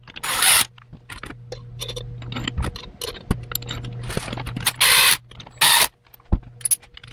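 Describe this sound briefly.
Steel bolts and washers clinking and knocking against an aluminium engine block as its halves are bolted together, with a cordless driver whining in several short runs as it spins bolts in.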